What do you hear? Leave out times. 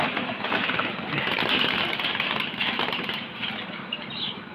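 Pigeons flapping their wings in a wire cage while being caught by hand, with the cage wire rattling.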